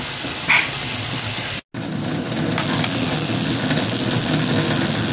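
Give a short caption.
A thin stream of water splashing and sizzling onto the face of a vibrating ultrasonic transducer disc, a flowing-water ultrasonic shower setup. A steady high-pitched whine sits over the water sound and comes and goes.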